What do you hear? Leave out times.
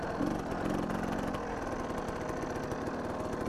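Enduro motorcycle engine running under way, its revs rising and falling with the throttle.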